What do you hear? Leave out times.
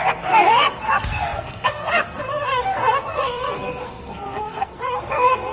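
Chihuahua-type puppies whining and whimpering in high, wavering cries.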